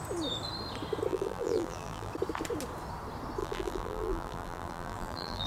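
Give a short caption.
Birds calling.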